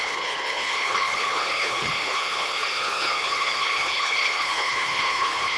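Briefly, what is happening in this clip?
LGB G-scale model locomotive running around its track, the motor and gearing giving a steady whine that wavers slightly in pitch as it goes.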